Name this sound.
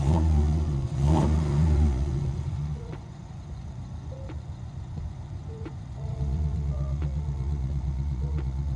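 car engine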